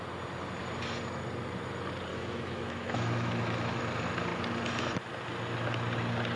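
Steady low hum over even outdoor background noise, stepping louder about two and a half seconds in, with one sharp click about four and a half seconds in.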